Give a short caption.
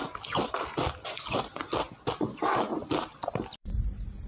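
A plastic spoon scrapes and scoops through frozen, matcha-powdered ice in a plastic tub, with many quick scratchy clicks.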